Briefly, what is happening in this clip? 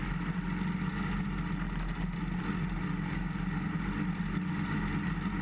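Engine of a vehicle plowing snow, running steadily as it pushes snow with its blade.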